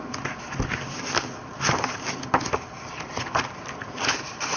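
Paper pages of a spiral-bound calendar being turned by hand, one after another: a run of quick, irregularly spaced paper swishes and flaps.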